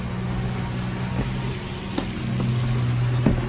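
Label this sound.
machine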